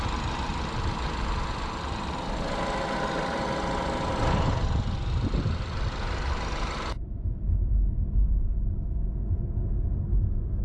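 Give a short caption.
Low road and engine rumble inside the cabin of a DS 4 E-Tense 225 plug-in hybrid on the move.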